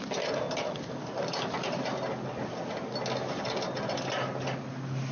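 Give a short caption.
Irregular clicks, knocks and rattles of an umbrella-holder clamp being fitted and tightened onto an aluminium bleacher seat by hand.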